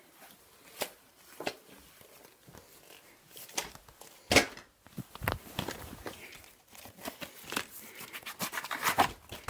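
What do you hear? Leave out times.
Handling of a plastic VHS cassette and its case: scattered faint clicks, knocks and rustles.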